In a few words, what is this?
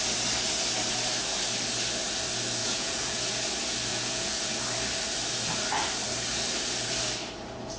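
hiss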